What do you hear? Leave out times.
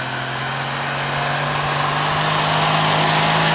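Jeep engines working through deep snow, the pitch wavering as they crawl.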